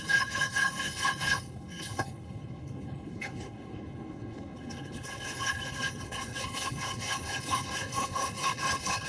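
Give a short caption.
Pre-formed sand mould for a thermite rail weld being rubbed back and forth against the rail to grind it to a close fit.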